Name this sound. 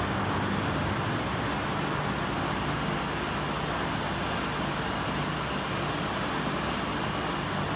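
foam cutter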